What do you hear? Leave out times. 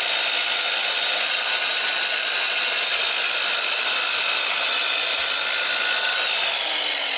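DeWalt DWS780 sliding compound mitre saw running at full speed with its blade cutting through timber.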